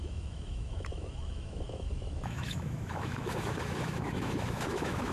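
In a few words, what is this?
water splashing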